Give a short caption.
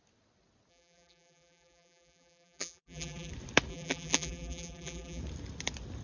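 Campfire crackling with scattered sharp pops.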